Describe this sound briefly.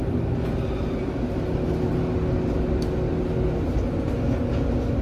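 Inside a city bus driving on the road.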